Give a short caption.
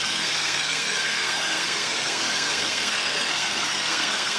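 Radio-controlled helicopter with lit rotor blades spinning up.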